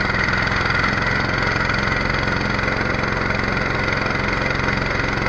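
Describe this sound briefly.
The 212cc single-cylinder small engine of a jet-drive boat runs steadily.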